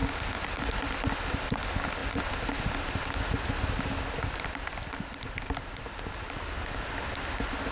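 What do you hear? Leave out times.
Steady rushing of waterfall cascades swollen by heavy rain.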